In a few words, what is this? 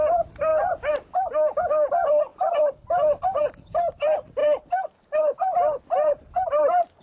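dog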